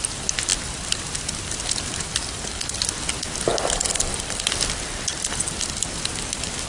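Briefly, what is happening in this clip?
Small wood campfire crackling, with scattered sharp pops at irregular intervals over a faint hiss.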